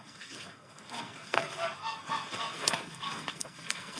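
Geese honking, a run of short repeated calls starting about a second in, with a couple of sharp clicks among them.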